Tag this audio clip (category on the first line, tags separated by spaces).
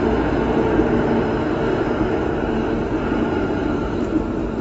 Sound effects > Vehicles
vehicle transportation tramway